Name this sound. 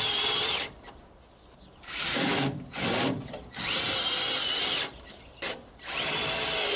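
cordless drill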